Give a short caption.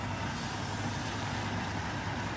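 Semi-truck's diesel engine running steadily as the tractor-trailer creeps through a tight manoeuvre, slowly growing louder.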